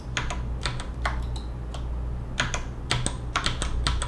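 Clicks of a computer keyboard and mouse being worked, scattered singly early on and coming more thickly in the second half, over a faint steady low hum.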